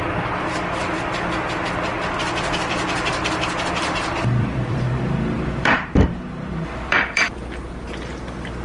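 Spaghetti in tomato sauce crackling and sizzling in a Neoflam Fika frying pan for about five seconds, then four sharp knocks and clinks as the pan and utensils are set down on a table, the first the loudest.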